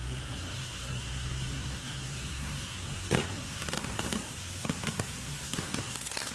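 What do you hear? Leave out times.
Low-noise fireworks: ground fountains hiss.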